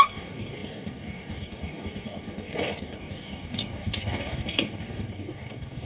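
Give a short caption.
Motorcycle running and being ridden, its engine rising and falling, on a test of the freshly bled front disc brake.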